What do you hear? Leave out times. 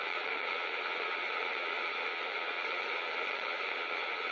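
CB radio receiver hissing with steady static between transmissions, no station coming through.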